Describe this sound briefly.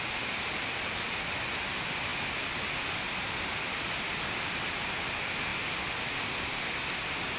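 Steady rush of flowing stream water and waterfall, an even hiss that does not change.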